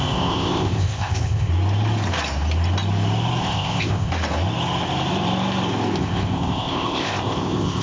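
Jeep Wrangler's engine revving up and falling back again and again as it crawls over boulders under load, with a few sharp knocks.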